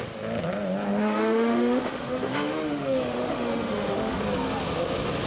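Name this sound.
car engine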